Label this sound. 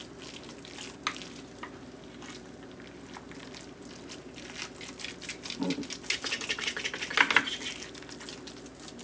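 spoon stirring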